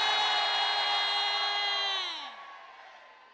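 One long, loud held shout, a single sustained 'aaah', over the congregation shouting together; the held note drops in pitch and dies away about two and a half seconds in, leaving a fading crowd murmur.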